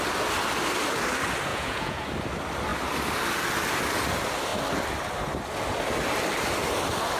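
Small waves breaking and washing up over sand at the shoreline in foamy surges that swell and ease every few seconds, with wind buffeting the microphone.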